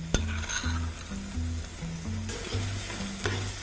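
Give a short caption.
Diced peppers, onion and tomato sizzling in a stainless steel sauté pan over a gas burner while a spoon stirs them, with scattered clicks of the spoon against the pan.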